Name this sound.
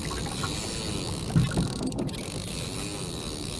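mechanism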